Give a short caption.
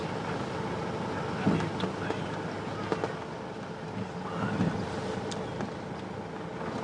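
Road noise of a moving car: a steady rush of tyres and wind.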